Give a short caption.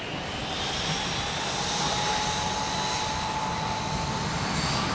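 Jet engines of a Spanair Airbus A320 spooling up to takeoff thrust.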